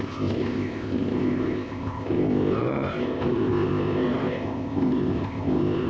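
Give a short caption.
Big-bore Kawasaki KLX140 dirt bike's single-cylinder four-stroke engine revving up and down in quick, repeated throttle blips as the bike is ridden slowly over rough ground.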